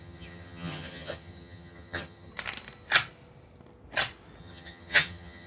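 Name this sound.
slime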